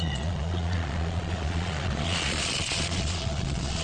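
Wind rumbling on the microphone by a lake shore, a low steady buffeting, with a brief faint rustle of reeds or clothing about two and a half seconds in.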